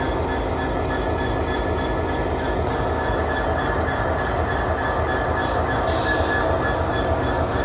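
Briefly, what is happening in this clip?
Class 66 diesel-electric freight locomotive, with a two-stroke V12 engine, running slowly towards and past the listener with a steady engine drone.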